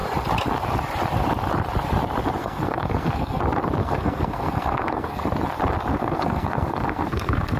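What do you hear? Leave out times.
Wind rushing over the microphone of a handlebar-mounted camera on a road bike moving at speed: a loud, steady rush.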